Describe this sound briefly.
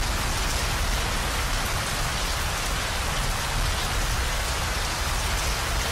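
Heavy rain falling steadily in a thunderstorm, a dense even hiss with a continuous low rumble beneath it.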